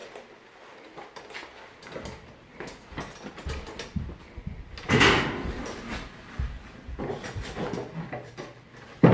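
Wooden stud wall frame being handled and set onto its bottom plate: scattered wood knocks and bumps, with two louder thuds, one about halfway through and one near the end.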